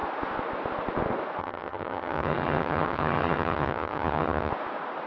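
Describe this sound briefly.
Heavy wind buffeting on the microphone of a camera riding on a Freewing 737-800 RC model jet as it flies its approach in strong wind. The noise is a rough, crackling rush with several gusty surges, over a faint steady tone from the jet's electric ducted fans.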